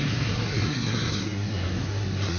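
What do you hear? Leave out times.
Engines of several old wreck-race cars running and revving as they drive through mud, their pitch rising and falling.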